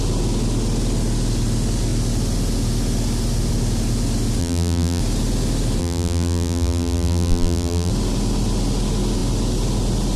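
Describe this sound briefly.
Light aircraft's piston engine and propeller droning steadily, heard from inside the cockpit, under a strong steady hiss of air rushing past the airframe.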